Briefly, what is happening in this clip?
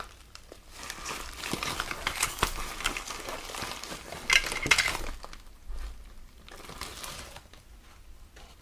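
Plastic packaging crinkling as it is handled.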